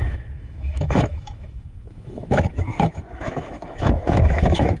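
Cardboard box and plastic phone mount being handled during unpacking: scattered rustles, scrapes and clicks, with sharper knocks about a second in, around three seconds, and twice more between four and five seconds.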